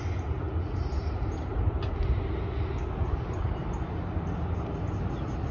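Low steady rumble, with a few faint, quick high-pitched dings from the grade crossing's warning bell.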